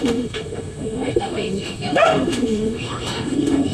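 Domestic racing pigeons cooing, a run of low warbling coos, with one brief louder call about two seconds in.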